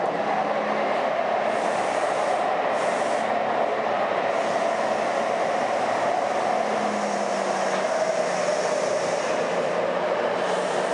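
Taipei Metro C301 train with retrofitted propulsion, heard from inside the car as it runs: a steady rumble of wheels on rail with a faint steady hum underneath.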